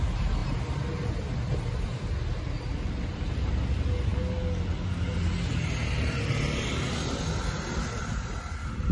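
Steady low rumble of city street traffic, with a vehicle passing around the middle and a couple of short knocks near the end.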